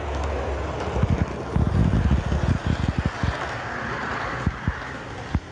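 Ibertren model train running along its track: a steady whirring hiss from the motor and wheels. From about half a second in, many irregular clicks and knocks sound over it.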